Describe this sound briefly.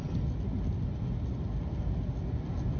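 Cabin noise of a McDonnell Douglas MD-88 at takeoff: the steady roar and rumble of its rear-mounted Pratt & Whitney JT8D turbofans at takeoff power as the jet leaves the runway and climbs.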